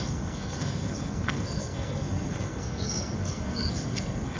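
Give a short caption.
Outdoor ambience: a steady low rumble with a few brief high bird chirps and a handful of light clicks.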